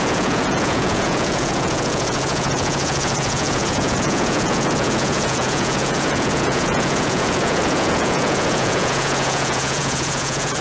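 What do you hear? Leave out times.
Helicopter rotor and turbine noise mixed with rushing wind, steady and loud, heard from aboard the filming helicopter.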